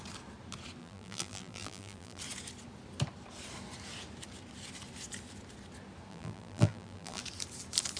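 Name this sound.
card pack wrapper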